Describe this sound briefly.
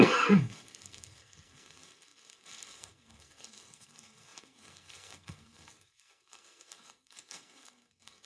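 Leafy ivy stems rustling and crinkling as bunches are shaken and handled.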